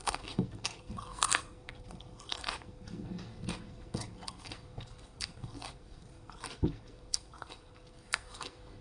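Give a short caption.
A person chewing crunchy cereal loudly with the mouth open: irregular crunches and wet smacking.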